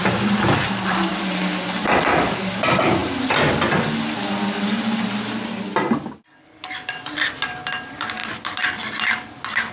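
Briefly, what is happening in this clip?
A wooden spatula stirs food sizzling in a frying pan.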